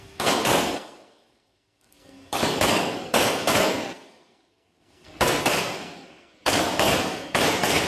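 Rock Island Armory Tac Ultra FS HC pistol fired about a dozen times, mostly in quick pairs, in several strings separated by pauses of a second or two; each shot is sharp and loud with a short echoing tail.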